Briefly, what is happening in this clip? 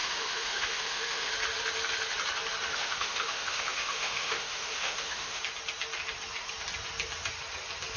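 Cordless drill boring a large hole in wood with a flat spade-type bit.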